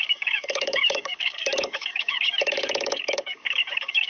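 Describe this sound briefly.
Wooden mallet striking a mortise chisel as it is driven into a hardwood beam to chop a mortise.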